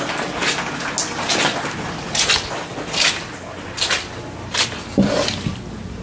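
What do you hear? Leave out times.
Footsteps squelching on water-soaked carpet, a short wet squish at each step at a slow walking pace.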